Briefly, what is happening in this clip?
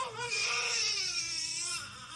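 Newborn baby crying.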